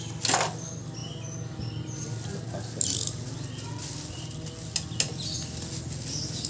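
Portable gas stove and its packing being handled: a few short rustles and knocks as the metal case is set down and wrapped parts are pulled out, the loudest about half a second in and again about two and a half seconds in. Birds chirp and a low steady hum runs underneath.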